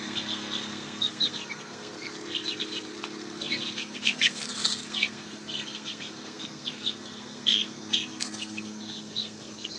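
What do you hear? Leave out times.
A flock of young chicks peeping almost continuously, many short high cheeps overlapping as they forage.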